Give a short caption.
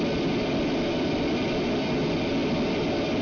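Loudspeaker noise standing in for a fan, radiating through a duct fitted with an empty expansion chamber.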